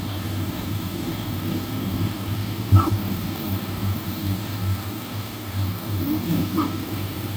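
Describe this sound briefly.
Flsun V400 delta 3D printer printing: its stepper motors whir in tones that keep gliding up and down as the print head moves, over a steady hum.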